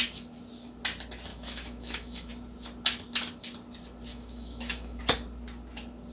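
A tarot deck being shuffled by hand: quiet, irregular card slaps and riffles.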